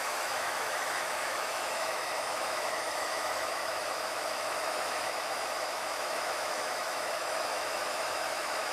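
Embossing heat gun running, a steady rush of fan and air noise as it blows hot air to re-melt hot glue under the paper pieces.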